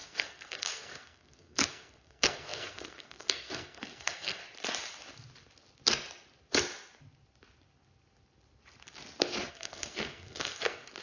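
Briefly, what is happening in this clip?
Slime being squeezed, kneaded and stretched by hand, giving an irregular run of sticky pops and crackles.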